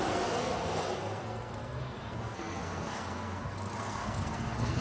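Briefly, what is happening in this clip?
Yamaha YZF-R6 sport bike's 600 cc inline-four running while under way, with steady rushing wind and road noise over it. The engine note holds mostly steady, with small shifts in pitch.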